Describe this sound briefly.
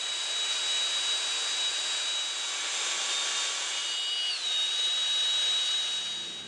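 24V cordless drill running steadily with a high whine as it drills a 5/32 tap-drill hole into the milling machine table.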